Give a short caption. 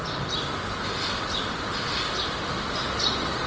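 Steady background hum with short, high chirps scattered irregularly throughout.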